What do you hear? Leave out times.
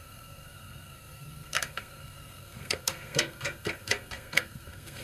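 Black plastic air cleaner cover of a Honda GX240 engine being fitted over the filter.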